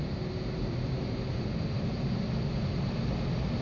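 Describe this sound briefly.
Airbus A320 jet engines running at low thrust, heard inside the cabin over the wing as the airliner taxis onto the runway.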